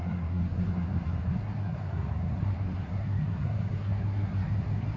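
Steady low engine rumble from cars and pickup trucks driving past in a line.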